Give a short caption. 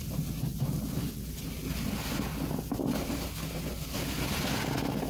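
Dense wet sponges squeezed by hand in a basin of thick pine-cleaner suds.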